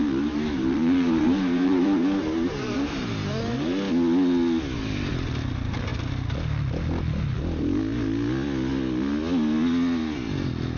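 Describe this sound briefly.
GasGas 450 motocross bike's four-stroke single-cylinder race engine being ridden hard, its pitch climbing and dropping again and again as the throttle is opened and shut.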